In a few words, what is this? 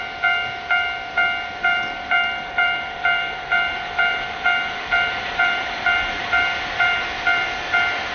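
crossing bell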